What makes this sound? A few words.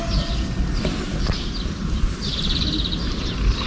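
birds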